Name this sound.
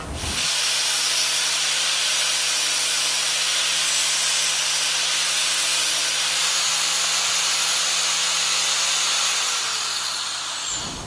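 sanding disc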